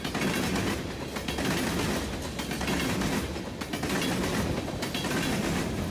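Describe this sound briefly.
Freight cars of a passing train, tank cars and a boxcar, their steel wheels clattering over rail joints and a junction switch.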